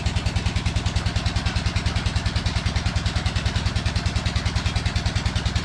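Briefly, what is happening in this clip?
An engine running steadily at an even, low speed with a fast regular beat.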